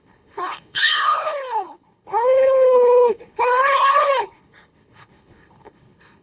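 A baby vocalizing: three loud, high-pitched calls, each about a second long and arching up then down in pitch, with a short lower sound just before the first.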